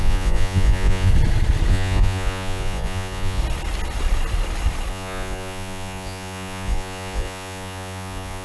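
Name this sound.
outdoor ambience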